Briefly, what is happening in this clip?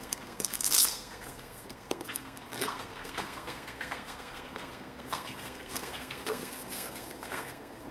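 Hands handling a black suede Adidas Yeezy Boost 750 high-top sneaker: irregular rustling, scuffing and small clicks of suede, laces and sole.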